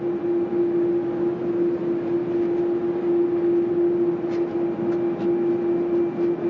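Jet airliner engines running steadily: a constant hum over a broad engine noise, with a few faint, brief high chirps about four and a half seconds in.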